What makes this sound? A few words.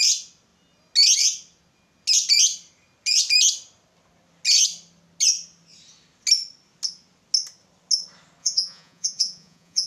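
lovebird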